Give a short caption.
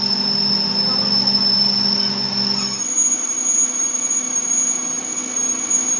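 Metal lathe turning a steel shaft while the cutting tool takes a cut, running with a steady high-pitched squeal. The squeal's pitch jumps abruptly a few times.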